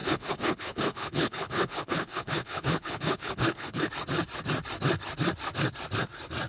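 Hand saw cutting through a length of wood in quick, even back-and-forth strokes, about five a second.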